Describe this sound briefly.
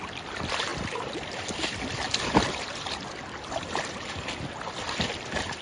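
Shallow river water splashing irregularly around a steelhead being handled in the current, over the steady rush of the stream.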